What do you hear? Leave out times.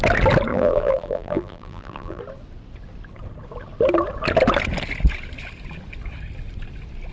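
Water gurgling and sloshing around a submerged action camera, in three loud bursts. A single sharp knock follows the last burst.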